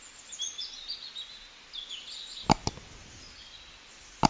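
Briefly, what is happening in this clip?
Small birds chirping and trilling on and off throughout over a faint hiss.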